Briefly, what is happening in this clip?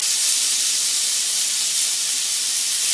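Venison strip steak searing in hot oil in a cast iron skillet, a steady high sizzle.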